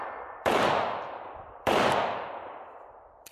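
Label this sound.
pistol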